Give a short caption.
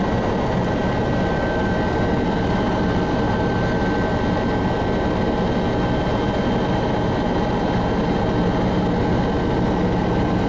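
Helicopter in flight heard from inside the cabin: a loud, steady drone of engine and rotor with a high whine held on steady pitches.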